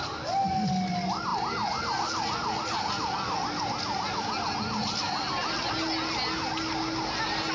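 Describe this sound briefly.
Vehicle siren on a fast yelp.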